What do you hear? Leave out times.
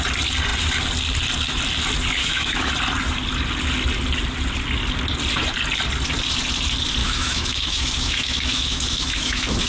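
Water from a garden hose running and splashing into a plastic bucket and over freshly gutted plaice being rinsed off, a steady trickling splash.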